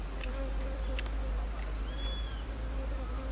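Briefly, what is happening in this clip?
Steady high-pitched insect drone in the forest, with scattered small clicks of chewing.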